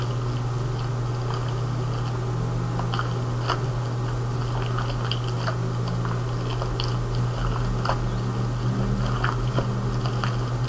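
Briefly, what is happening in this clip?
Green slime being kneaded and folded by hand, giving scattered small clicks and crackly pops over a steady low hum.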